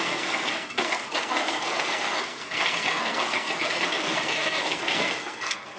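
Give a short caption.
Tractor-driven BX42S PTO wood chipper running and chipping branches, a loud, continuous mechanical clatter that swells and dips as branches go through the cutter.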